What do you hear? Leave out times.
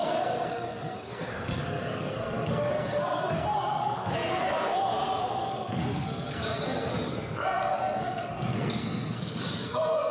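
Indoor basketball game: the ball bouncing on a hardwood court and players calling out, their voices echoing in a large gymnasium.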